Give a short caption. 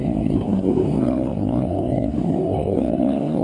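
250 cc four-stroke motocross bike engine heard from the rider's own mount, revving up and down over and over as the throttle is opened and shut through the corners and jumps, with the pitch climbing in each gear and dropping at each shift or braking. The sound is muffled, most of it low, as through a camera's waterproof case.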